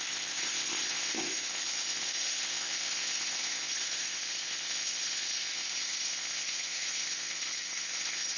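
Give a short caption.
Working model American La France fire engine running and pumping a water stream: a steady, high hissing mechanical noise.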